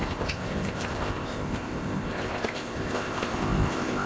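Steady rushing of river water over a shallow riffle, with a few faint knocks.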